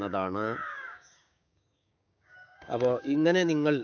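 A man's voice reciting an Arabic phrase in drawn-out, chant-like syllables, then pausing for about a second before starting the next phrase. A faint steady high tone runs under the second phrase.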